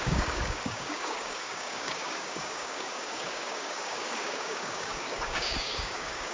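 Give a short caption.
Steady rush of flowing river water around a wooden boat.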